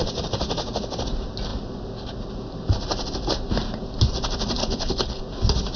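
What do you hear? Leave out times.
A small brush and a paper tissue scrubbing and wiping a computer circuit board: an uneven scratchy rustle with light clicks and a few sharper knocks. The board is being cleaned of flux around fresh solder joints.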